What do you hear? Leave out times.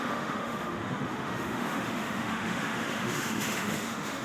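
Freight train tank cars rolling past at close range: a steady rumble and rush of wheels on rail.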